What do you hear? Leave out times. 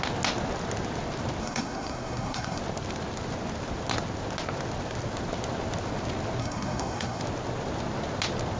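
Wood fire crackling, with sharp irregular pops scattered throughout, over a steady hiss of rain.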